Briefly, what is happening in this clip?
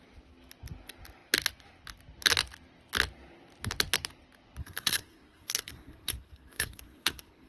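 Opalite glass flake being pressure-flaked with a copper-tipped pressure flaker.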